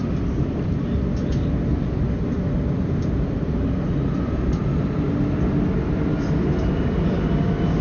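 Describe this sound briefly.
Steady rumble and hiss of an M4 metro train running, heard from inside the passenger car.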